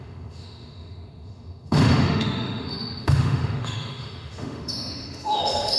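Volleyball rally in a gym: the ball is struck sharply about one and a half seconds in and again about a second and a half later, with short high sneaker squeaks on the court floor, and the loudest hit near the end as a player spikes at the net.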